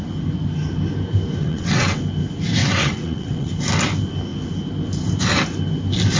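Kitchen knife scoring a peeled mango half on a wooden cutting board: about six faint, short strokes as the blade cuts through the soft flesh to the board.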